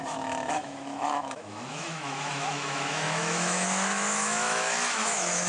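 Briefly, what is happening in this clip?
Hatchback rally cars at full throttle, one after another: a first engine held at high revs.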